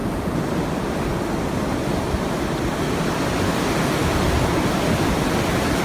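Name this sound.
ocean surf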